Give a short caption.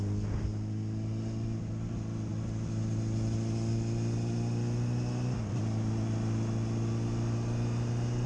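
Motorcycle engine running while riding at steady road speed, with rushing air over the microphone.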